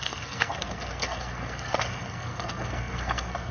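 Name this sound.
water splashing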